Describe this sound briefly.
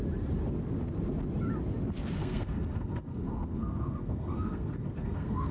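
Roller coaster ride heard on an action camera: heavy wind rushing over the microphone.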